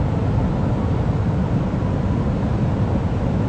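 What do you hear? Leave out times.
Steady roar of a waterfall and fast-flowing river water, deepest in the low end and unbroken.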